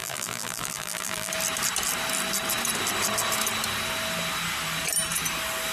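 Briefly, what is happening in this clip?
Ratchet wrench clicking rapidly in short runs while bolts are worked on a car engine.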